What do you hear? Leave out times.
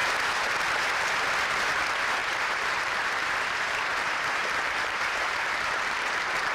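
A large audience applauding.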